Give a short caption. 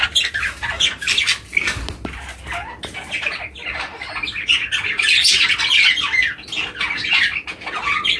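Budgerigars chattering.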